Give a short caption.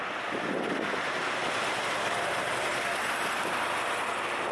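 Steady wind rushing over the microphone outdoors.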